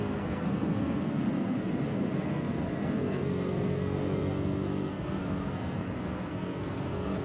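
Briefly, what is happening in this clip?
Zontes G155 Scrambler's single-cylinder engine running under way, its pitch falling as the throttle is rolled off and rising again under acceleration several times, with steady stretches between.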